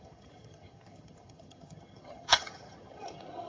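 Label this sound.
baseball bat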